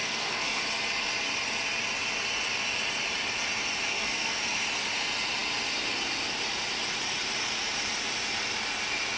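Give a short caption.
CNC vertical milling machine cutting a steel block with an end mill, the spindle and cutter making a steady, unbroken machining noise.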